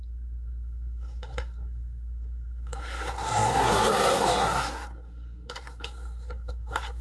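Fiskars paper trimmer's sliding blade head cutting through a strip of cardboard in one scraping stroke of about two seconds, from about two and a half seconds in, with a few light handling clicks around it.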